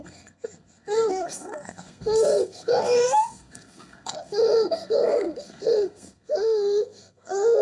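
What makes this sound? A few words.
baby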